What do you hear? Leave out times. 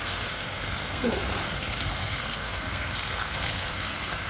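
Food sizzling as it fries in oil in a non-stick wok: a tomato masala.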